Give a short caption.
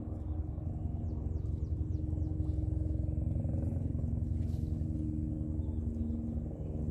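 A motorboat's engine running steadily.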